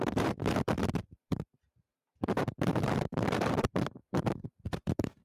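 Glass jar of homemade Caesar dressing being shaken out over a salad: loud, irregular bursts of noise that stop suddenly near the end.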